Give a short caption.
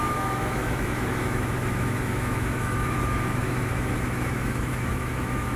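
Massey Ferguson 850 combine harvesting corn: its turbocharged Perkins six-cylinder diesel engine and threshing machinery running steadily under load, with faint high whines coming and going.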